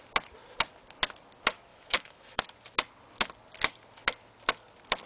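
U-Cleaver chopping blade striking into a 3.5-inch tree trunk with short, quick chops, about two a second, a dozen in a row.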